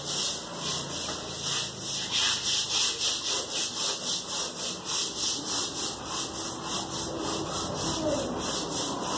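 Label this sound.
scrubbing brush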